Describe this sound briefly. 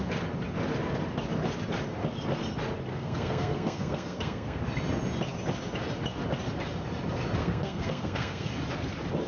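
Freight train of container flat wagons rolling past at steady speed, the wheels clicking and clattering continuously over the rail joints.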